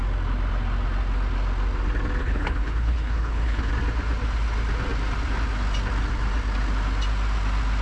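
Tractor engine running steadily under way, a deep, even drone.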